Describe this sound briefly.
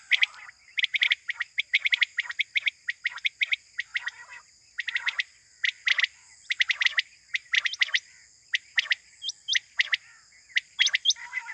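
Quail (batair) calling over and over in quick runs of short, sharp notes, with a steady high-pitched drone underneath.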